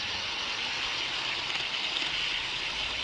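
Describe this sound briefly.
An HO-scale model train running along its track, heard from a camera riding on it: a steady rushing rattle of small metal wheels on the rails and the drive running.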